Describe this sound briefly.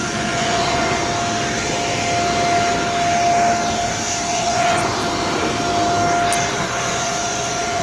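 Shark upright vacuum cleaner running on carpet: a steady motor whine holding one pitch over a rush of air that rises and falls slightly.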